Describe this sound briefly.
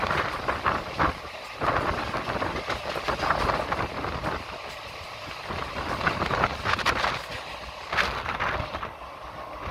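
Running noise of a moving train heard from its open door: steel wheels rolling on the rails with irregular clatter and rattling that swell and fade.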